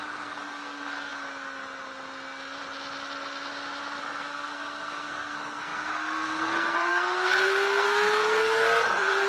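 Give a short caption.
Yamaha R6's inline-four engine on a track lap, heard from on the bike.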